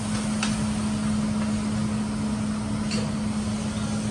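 Steady mechanical hum with an even hiss over a hibachi griddle, broken twice by a light click of the chef's metal spatula or fork against the steel plate, once about half a second in and once about three seconds in.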